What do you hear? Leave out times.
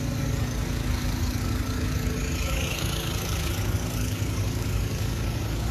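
A steady motor-vehicle engine hum.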